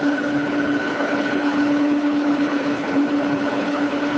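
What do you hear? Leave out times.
Jet airliner engines running at a steady idle: a constant whine made of a few fixed tones over a rushing noise, with no change in pitch or level.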